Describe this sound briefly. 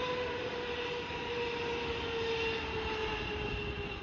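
Widebody twin-jet's turbofan engines running at high power: a rushing rumble under a whine that slowly falls in pitch.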